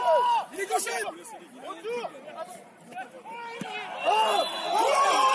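Men's voices calling and shouting across a football pitch during play, quieter in the middle and louder in the last second or so.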